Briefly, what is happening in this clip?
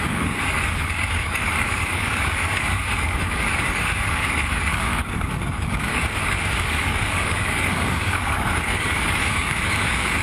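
Freefall wind rushing over a helmet camera's microphone during a skydive: a loud, steady roar of air.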